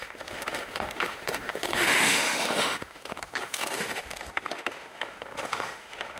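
Ice hockey skates carving and scraping on outdoor ice, with sharp clacks of hockey sticks on pucks and ice throughout. The loudest part is a hissing skate scrape lasting about a second, some one and a half seconds in.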